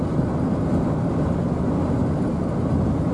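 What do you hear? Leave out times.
Steady cabin noise inside a Scania K360iB coach cruising on a toll road: a low engine drone with tyre and road rumble.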